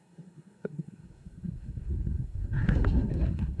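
A hooked bass thrashing and splashing at the surface beside a kayak as it is reeled in and netted. Under it, a rumbling handling noise on the camera microphone builds from about a second in.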